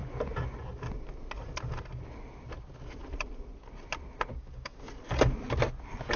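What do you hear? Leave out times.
Scattered clicks, knocks and rattles of hard plastic console trim and a screwdriver as the center console bezel and tray are fitted and screwed back in.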